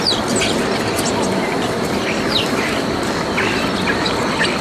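European starlings giving short scattered chirps and whistles, several a second at times, over a steady background hum of city noise.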